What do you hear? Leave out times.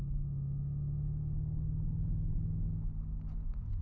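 Car engine and road rumble heard from inside the cabin.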